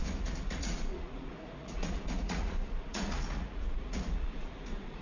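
Scattered light clicks and taps, irregular and several a second at times, over a steady low electrical hum.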